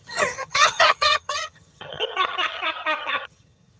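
People laughing: quick rhythmic bursts of ha-ha, then about two seconds in a longer, denser stretch of laughter that sounds thinner.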